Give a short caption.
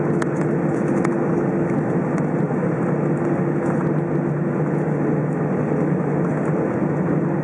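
Steady cabin noise inside an Airbus A321 on the ground, its jet engines running at low thrust, with a steady hum under an even rush of air.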